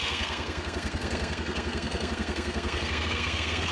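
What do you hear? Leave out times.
ATV engine idling close by with a steady low pulse.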